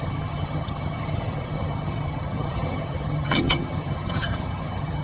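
Steady low rumble in the background, with two sharp metallic clinks a fraction of a second apart about three seconds in and a lighter one a moment later, as steel front-suspension parts (steering knuckle and lower ball joint) are handled.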